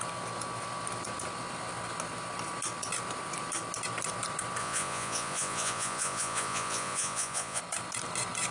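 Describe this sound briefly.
A fork beating egg and flour into tempura batter in a bowl, the tines clicking rapidly against the bowl in runs of quick strokes with short pauses. A steady hum runs underneath.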